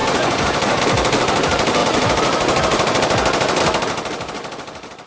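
Sustained rapid machine-gun fire, a fast continuous rattle of shots that fades out over the last second and a half.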